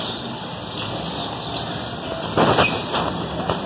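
Steady faint hiss of light rain with water dripping from a roof drain pipe, and a short louder burst of noise about two and a half seconds in, followed by a few small ticks.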